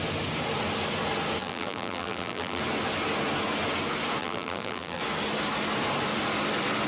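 Plastic bag crushing and washing line running: a loud, steady mechanical din with a low motor hum underneath.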